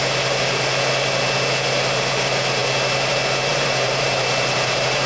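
Electric space heater running on low on modified sine wave power from a power inverter: a steady rushing noise with a low, even hum underneath. The buzz comes from the inverter's modified sine output.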